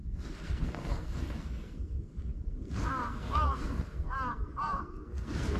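A crow cawing four times, in two quick pairs, about halfway through, over gusts of wind noise.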